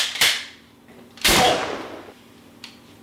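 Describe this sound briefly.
Two quick sharp clacks.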